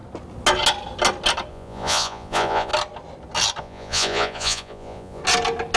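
Steel three-point hitch parts being worked by hand: a series of irregular metallic clanks and rattles, some ringing briefly, as the top link is adjusted.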